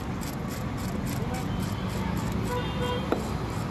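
Busy market ambience with a steady traffic rumble and a vehicle horn tooting briefly about three seconds in. It is followed at once by a sharp knock, and faint knife scrapes on the fish run throughout.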